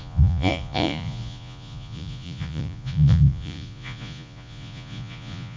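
Graphite and hands scratching and rubbing across a large sheet of brown paper, in a few sharp strokes, with low strained groans from the person drawing. The loudest groan comes about three seconds in.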